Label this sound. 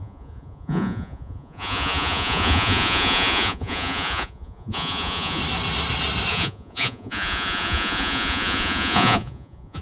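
cordless drill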